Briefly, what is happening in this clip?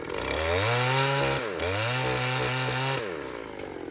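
Old Dolmar two-stroke chainsaw cutting into the trunk of a standing dead elm, the engine revved up to full throttle and let back down again and again as the bar works into the wood.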